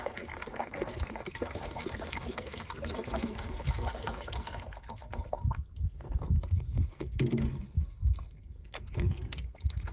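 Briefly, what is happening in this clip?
Vinegar poured in a steady stream from a plastic bottle into a large plastic jug, gurgling and splashing.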